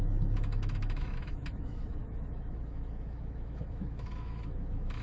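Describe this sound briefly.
Engine and road noise of a car driving in slow traffic, heard from inside the cabin.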